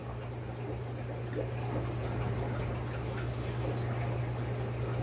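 Aquarium water trickling from a running filter, with a steady low hum underneath.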